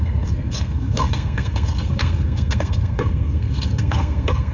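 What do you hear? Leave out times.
Badminton rackets hitting a shuttlecock in a fast doubles rally.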